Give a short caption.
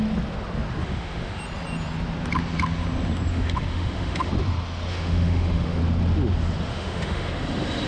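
Bicycle rolling over a wet wooden plank bridge deck, with irregular clicks and knocks from the boards under the tyres over a steady rush of noise.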